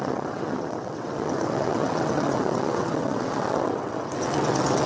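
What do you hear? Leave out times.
Boeing Stearman biplane's radial engine running on the ground with the propeller turning.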